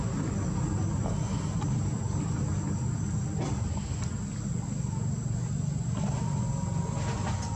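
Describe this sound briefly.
Steady low rumble with a constant thin high-pitched whine over it and a few faint scattered taps and clicks.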